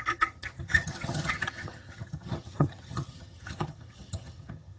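Metal hose adapter being screwed onto a tap's threaded spout by hand: a run of small clicks and scrapes, densest in the first second.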